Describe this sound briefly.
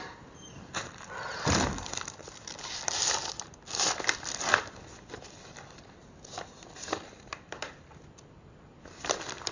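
Sheets of paper rustling and crinkling in irregular bursts as they are pulled from a plastic file sleeve and leafed through.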